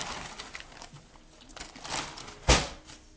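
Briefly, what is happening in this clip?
Plastic shopping bag rustling and crinkling as a hand rummages inside it.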